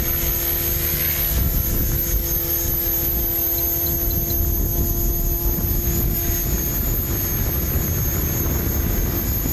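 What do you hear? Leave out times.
Electric 600-size RC helicopter (HobbyKing HK-600 on a six-cell pack) flying.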